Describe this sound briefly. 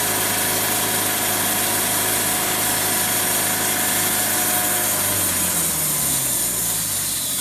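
Portable band sawmill running steadily, its band blade cutting through a black acacia log.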